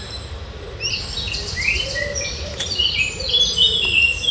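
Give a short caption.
Woodland songbirds singing: many short chirps and whistled phrases overlapping.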